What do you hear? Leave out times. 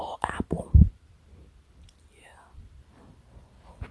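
Close-miked bites into a raw apple and sloppy, crunchy chewing.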